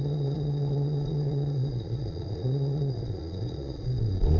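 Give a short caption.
Small electric motor running steadily with a hum and a high whine.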